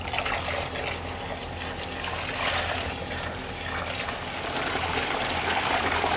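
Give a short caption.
EvapoRust rust remover poured from a bucket into a plastic tub, splashing onto the rusted sheet-metal fireplace base it is filling around.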